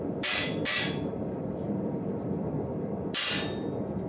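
Three short metal-on-metal tool strokes on a steel breastplate rib as its roping is worked in: two close together about half a second and a second in, and one about three seconds in, with a faint ring after the last. A steady low rumble runs underneath.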